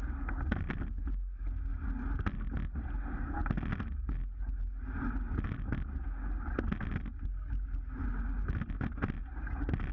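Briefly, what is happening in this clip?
Rowing shell under way: water rushing along the hull and wind buffeting the microphone, with knocks from the oars and rigging.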